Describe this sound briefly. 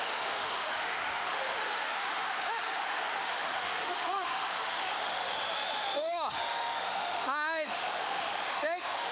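Arena crowd noise at a boxing match: a steady din of cheering and shouting.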